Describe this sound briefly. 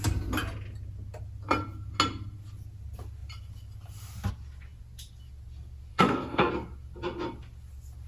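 Dishwasher being unloaded.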